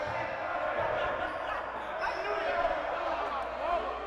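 Basketballs bouncing on a hardwood gym floor under the overlapping chatter and laughter of a group of young men.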